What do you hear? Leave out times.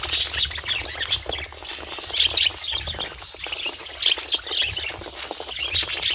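A flock of budgerigars chattering continuously, many high chirps, warbles and squawks overlapping.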